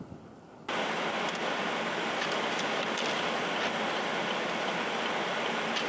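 Strong wind driving blowing snow across a road, heard as a loud, steady rushing noise on the microphone that jumps up suddenly about half a second in, with a few sharp ticks over it.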